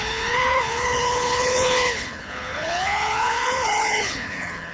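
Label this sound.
nitro RC engine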